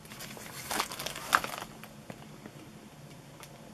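Crinkling and rustling of a firework cake box's glossy packaging as it is handled, lasting about a second and a half, followed by a few light clicks.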